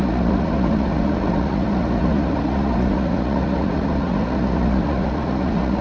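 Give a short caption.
Porsche 911 GT3 (991) flat-six engine and exhaust running steadily, heard inside the cabin as a low, even hum. The engine is still warming up, so its noise is settling lower.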